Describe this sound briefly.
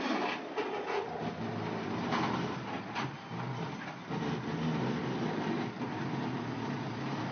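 Truck's diesel engine running unevenly as it manoeuvres.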